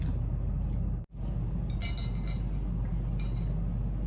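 Chopsticks clinking and scraping against a ceramic soup bowl as the last noodles are cleaned out: a cluster of clinks about two seconds in and a shorter one about a second and a half later, over a steady low hum.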